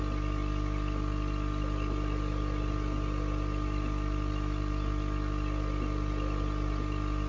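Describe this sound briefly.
Steady hum of running aquarium equipment.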